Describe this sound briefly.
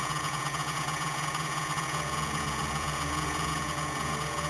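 The electric motors and propellers of an RCExplorer V2.5 tricopter running at flying power, heard from on board the craft as a steady, loud buzzing whine.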